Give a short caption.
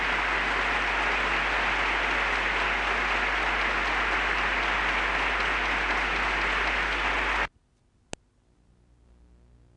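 Audience applauding steadily at the close of a solo piano piece.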